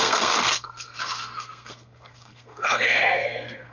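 Rustling and crinkling of packing material as a shipping box is unpacked, in two bursts: one right at the start lasting under a second, and another about three seconds in. A steady low hum lies underneath.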